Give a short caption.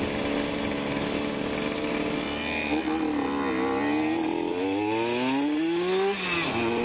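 Simson two-stroke moped engine running hard at high revs while riding, its pitch held steady and dropping briefly at gear changes.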